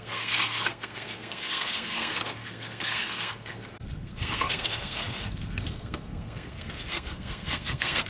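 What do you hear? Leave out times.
Old grease being wiped and scrubbed out of an 80 Series Land Cruiser's front axle spindle by hand: irregular rubbing strokes throughout.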